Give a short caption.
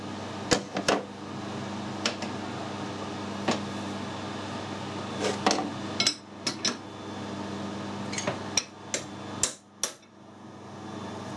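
Irregular metal clanks and knocks as a heavy four-jaw lathe chuck is handled, fitted onto the lathe spindle nose and tightened with a C-spanner. A steady hum runs underneath.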